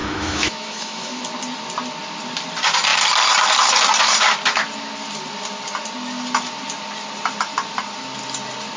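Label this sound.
cooking pot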